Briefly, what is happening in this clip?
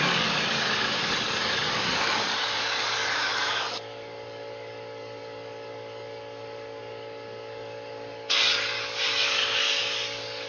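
A corded half-inch hammer drill with a high-speed-steel step bit cuts through metal under a blast of compressed air.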